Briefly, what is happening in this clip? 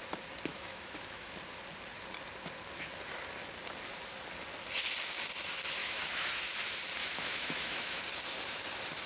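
Broth boiling and sizzling in a wide cast-iron cauldron-lid pan (sotttukkeong) over a fire, with scattered sharp clicks of metal tongs and chopsticks against the pan.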